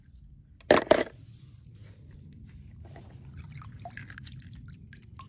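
Pool water splashing and dripping as a wet toy car is lifted out of a pool skimmer net: a short, loud splash about a second in, then faint trickling and drips.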